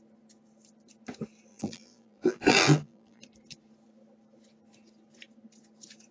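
A man coughs once, about two seconds in, while coming down with a cold. Around it are faint clicks and rustles of trading cards and plastic card holders being handled, over a low steady hum.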